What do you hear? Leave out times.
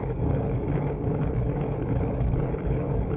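Large urethane skateboard wheels rolling steadily over coarse asphalt, a loud continuous rumble picked up through a camera mounted on the board itself, along with the vibration of the truck.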